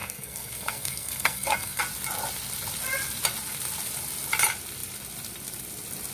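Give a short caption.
Chopped vegetables sizzling in hot oil in a frying pan, with a steady hiss, while a steel slotted spoon stirs them and scrapes and clicks against the pan.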